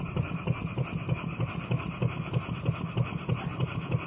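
Vertical single-cylinder model steam engine running steadily, its exhaust steam chuffing in a quick, even beat. It has just been reversed and runs smoothly that way.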